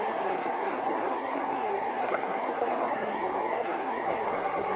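Male cricket chirping faintly, short chirps about twice a second, made by rubbing one wing's edge along the toothed vein of the other. A steady hiss lies under the chirps and is louder than them.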